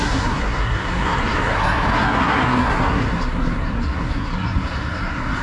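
Road traffic: cars passing on a city road, the tyre and engine noise swelling to its loudest about halfway through and then easing off.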